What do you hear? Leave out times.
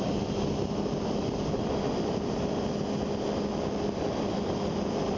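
North Wing Maverick 2 ultralight trike's engine and pusher propeller droning steadily in flight, holding an even pitch throughout.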